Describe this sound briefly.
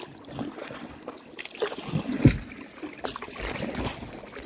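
Kayak being paddled: paddle blades dipping and splashing in the water, with water sloshing and dripping and irregular sharp knocks throughout.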